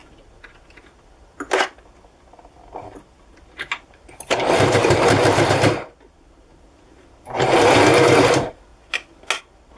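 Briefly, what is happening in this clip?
Electric home sewing machine stitching through the fabric of a cloth face mask in three short runs.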